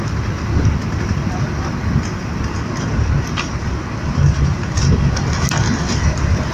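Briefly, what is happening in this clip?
Road noise inside a moving car: a steady rumble from the tyres and the engine's low hum.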